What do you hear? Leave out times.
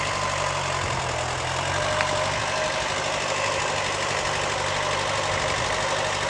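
Tractor engine running steadily while pulling a trailer loaded with bricks.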